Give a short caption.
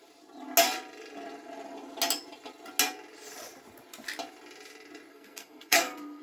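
Two Beyblade spinning tops whirring on a large metal tray, a steady metallic grinding drone broken by repeated sharp clinks as the tops knock into each other and the tray.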